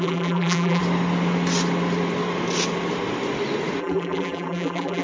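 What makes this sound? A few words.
street traffic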